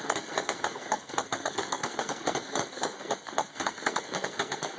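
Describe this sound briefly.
Two AK-pattern rifles firing fast together, a dense, uneven string of overlapping shots with no pause.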